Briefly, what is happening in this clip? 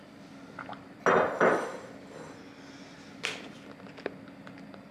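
Kitchen prep sounds: scattered knocks and clinks of a glass mixing bowl and dishes on a stone countertop.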